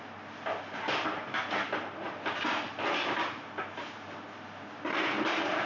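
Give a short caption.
Kitchen clatter as dishes and utensils are handled: irregular knocks and scrapes.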